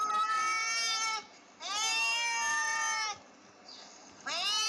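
Cat meowing: three drawn-out meows, the first two each more than a second long, the third shorter near the end.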